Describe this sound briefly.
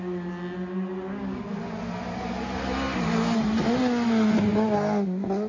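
Rally cars coming through a tarmac stage one after another, about four in turn: each engine revs hard, its pitch climbing under throttle and dropping sharply through braking and gear changes, and gets loud as the car nears and passes.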